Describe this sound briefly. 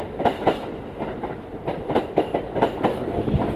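R46 subway train pulling in alongside the platform, its wheels clicking over the rail joints. The clicking grows louder as the cars come level and thins out later.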